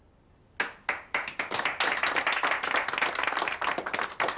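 A small group of people applauding: a short hush, then a few single claps about a second in that quickly build into steady clapping from several pairs of hands.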